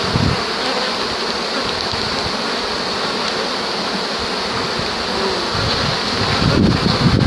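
Honeybees buzzing steadily around an opened hive, the frames crowded with bees. Near the end, louder irregular low thumps and rustling close to the microphone.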